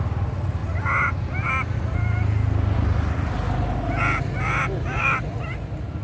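Short, high-pitched cries of a baby long-tailed macaque: a couple around one and a half seconds in, then a quick run of about four near five seconds. A steady low rumble runs under them.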